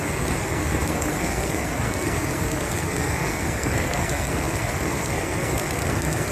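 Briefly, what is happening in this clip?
Open fire burning in a stone fire pit: a steady flame rush with scattered light crackles.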